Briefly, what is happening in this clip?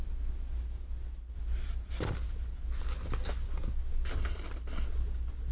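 Cellophane-wrapped cigarette packs being handled and set down among other packs in a cardboard box: scattered light clicks and taps with some crinkly rustling.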